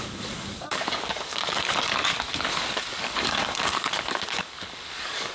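Crinkling and rustling of a plastic bag of shredded cheese, with many quick light clicks, stopping about four and a half seconds in.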